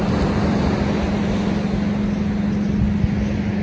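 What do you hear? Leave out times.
Small waves breaking and washing up a sandy beach, with a steady rushing noise and wind on the microphone.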